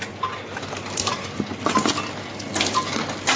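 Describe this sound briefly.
Cracked cashew nuts and shell pieces dropping out of an automatic cashew sheller into a plastic basin.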